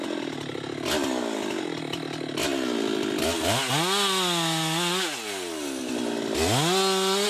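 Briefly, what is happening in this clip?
Husqvarna two-stroke chainsaw idling.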